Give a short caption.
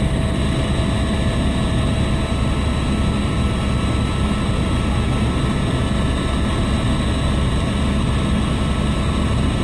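Helicopter in steady cruise heard from inside the cabin: an even, unbroken drone of the turbine engine and rotor, heavy in the low end, with faint steady whine tones over it.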